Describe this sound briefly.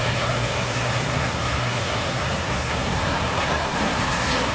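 Liebherr 974 demolition excavator's diesel engine running steadily under load.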